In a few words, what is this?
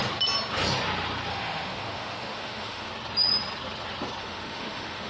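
machine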